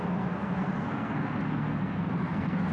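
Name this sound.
car engine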